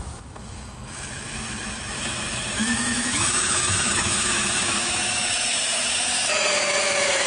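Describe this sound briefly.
Milwaukee M18 cordless drill driving a hole saw through wood.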